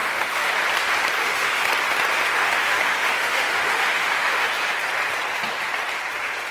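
Audience applauding: steady, dense clapping from a large crowd that eases slightly toward the end.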